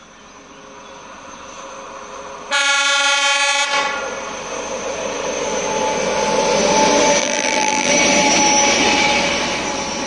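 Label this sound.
train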